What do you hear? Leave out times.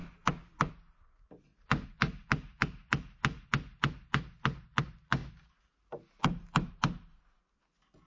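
Small hammer striking a wooden cross brace to drive it into a tight-fitting opening in a timber stair railing.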